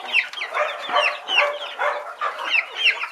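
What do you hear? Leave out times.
A flock of young chickens peeping together, a dense, continuous stream of short, high, falling chirps overlapping one another.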